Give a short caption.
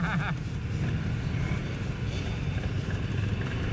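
Suzuki King Quad 750 ATV's single-cylinder engine running steadily while the quad is ridden.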